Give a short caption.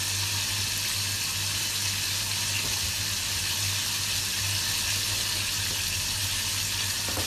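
Hot oil sizzling steadily in a frying pan, with a low hum beneath and a few faint pops.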